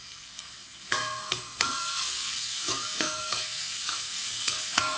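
Chicken fried rice sizzling in a hot metal pan while a steel spoon stirs and scrapes it. The sizzle gets louder about a second in, and the spoon clinks against the pan several times, each strike ringing briefly.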